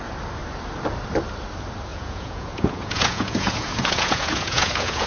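Sharp cracking and snapping sounds over a steady background noise. A few single clicks come first, then from about two and a half seconds in comes a dense run of crackles lasting about two seconds.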